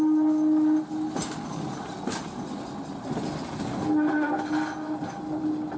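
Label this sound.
tram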